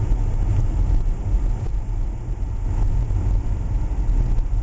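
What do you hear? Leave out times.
Car driving slowly on snow-covered streets, heard from inside the cabin: a steady low rumble of engine and tyres.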